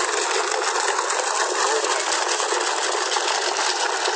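Water gushing out of the delivery pipe of a newly installed submersible borewell pump on its first run. It is a steady, dense rush with a fast rattle of splashing in it.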